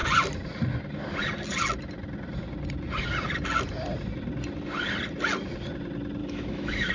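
Spinning fishing reel worked under load against a hooked lemon shark, giving a string of short, uneven rasps.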